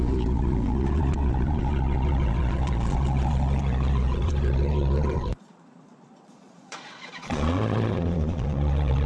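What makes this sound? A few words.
car engine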